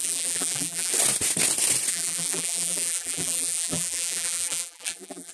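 Clear plastic wrapping crinkling and crackling as it is handled and pulled off a cardboard box, a dense run of quick crackles that stops about four and a half seconds in.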